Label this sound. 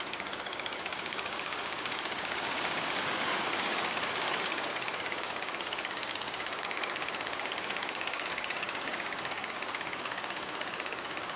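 boat engine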